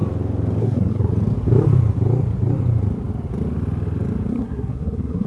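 Honda CBF500 parallel-twin motorcycle engine running as the bike moves off through traffic, with a few short rises and falls in revs about one and a half seconds in.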